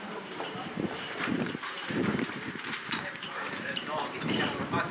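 Indistinct voices of people talking in the background, with sharp clicks about a second in and again just past the middle.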